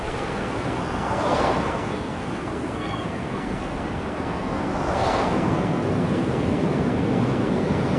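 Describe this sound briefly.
Sea waves breaking on a beach.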